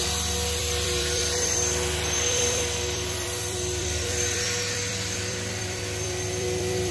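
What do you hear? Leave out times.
Align T-Rex 500 electric RC helicopter flying: a steady whine from the motor and drive with rotor blade noise that swells and fades a few times as it moves about.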